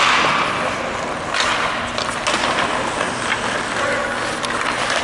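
Ice hockey skates scraping and carving across the ice, with several sharp clacks of pucks and sticks scattered through.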